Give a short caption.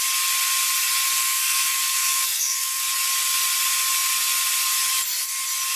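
Table saw running at speed: a steady high whine over a loud hiss.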